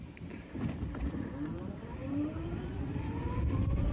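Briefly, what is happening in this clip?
A vehicle's motor whine rising slowly in pitch as it speeds up.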